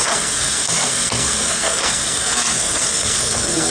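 Chili sambal sizzling in a non-stick frying pan while a slotted metal spatula stirs and scrapes through it, with one sharp knock on the pan about a second in.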